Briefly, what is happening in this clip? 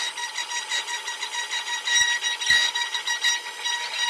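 CNC router spindle whining at a steady high pitch while a pointed engraving bit cuts into an oak board. Wavering tones from the stepper motors rise and fall as the head moves, over a hiss of cutting.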